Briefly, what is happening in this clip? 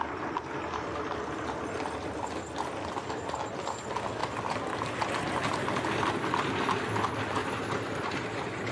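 Horses' hooves clip-clopping on a street, many overlapping strikes without a break, over a steady hum of street noise.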